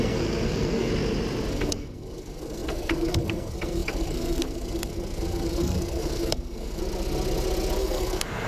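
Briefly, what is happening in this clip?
New Holland T5.115 tractor's four-cylinder turbodiesel engine running steadily as it works through the flooded paddy.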